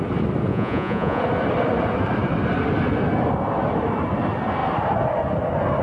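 Twin-engine jet fighter's engines running in a steady jet roar as the aircraft hangs in a vertical climb. A mid-pitched rumble in the roar grows stronger from about a second in.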